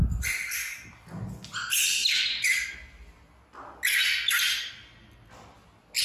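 Baby macaque screaming: about seven short, shrill calls, bunched in threes and twos, the distress calls of an infant left behind and wanting to follow. A low thump sounds just after the start.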